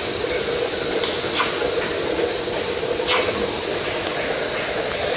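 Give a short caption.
Steady, high-pitched drone of insects such as crickets or cicadas, the background of a tropical forest, with a few short clicks scattered through it.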